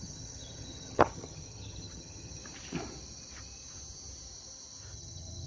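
Steady high-pitched drone of insects in the surrounding trees. A single sharp knock about a second in is the loudest sound, with a softer one about three seconds in.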